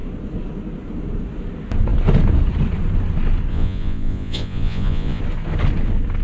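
Bicycle riding over a rough field track: deep wind buffeting on the microphone mixed with tyre rumble, louder from about one and a half seconds in, with a few sharp knocks and rattles from the bike over bumps.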